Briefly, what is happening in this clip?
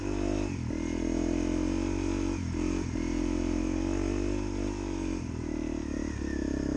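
Honda CRF250L's single-cylinder four-stroke engine running hard off-road, its revs rising and falling over and over with the throttle, with a few short dips where the throttle closes.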